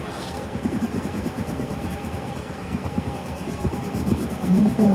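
Colored pencil scratching on paper in quick, faint shading strokes. A brief voice-like sound comes near the end.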